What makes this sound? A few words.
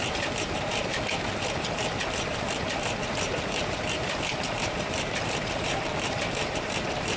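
stationary engine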